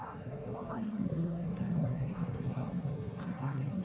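City bus engine running steadily, heard from inside the passenger cabin, with people talking in the background.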